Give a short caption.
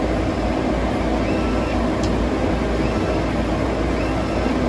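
The Twin Otter's two Pratt & Whitney Canada PT6A turboprop engines and propellers running at low taxi power, a steady drone heard from inside the small cabin.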